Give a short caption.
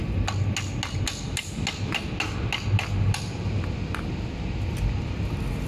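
Small hammer tapping on the metal parts of an electric scooter's folding hinge.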